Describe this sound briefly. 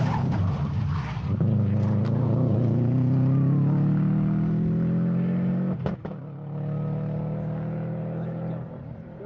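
Rally car engine at full throttle on a special stage, the pitch climbing and dropping back sharply at each gear change.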